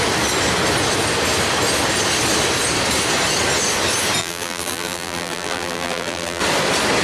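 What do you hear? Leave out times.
Mixed freight train's cars rolling past close by: steel wheels running over the rails in a steady, loud wash of noise.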